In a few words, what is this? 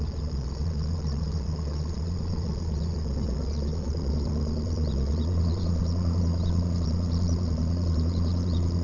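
insects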